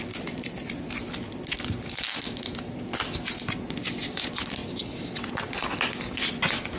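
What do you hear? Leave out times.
Metal geocoins and clear plastic coin cases being handled on a tabletop.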